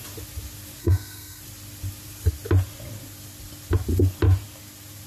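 Kitchen knife chopping a block of corned beef into small cubes on a wooden chopping board: about seven separate, unevenly spaced knocks of the blade on the board.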